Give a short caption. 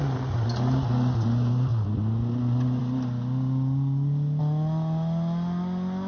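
Rally car engine at racing speed on a gravel stage, revving up and dropping back through gear changes and growing louder as it approaches.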